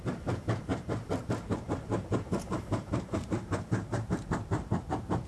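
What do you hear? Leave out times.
China Railways JS class steam locomotive working under load, its exhaust beating out a rapid, even rhythm of chuffs that grows slowly louder as it approaches.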